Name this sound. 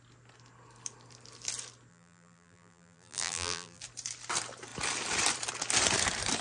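plastic bag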